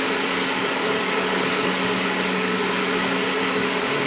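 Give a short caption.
Fiber laser marking machine with rotary attachment running while it marks a metal rod.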